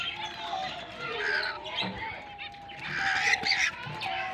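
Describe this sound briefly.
Cockatiels calling: a run of whistled notes with two bursts of harsher, noisier calls.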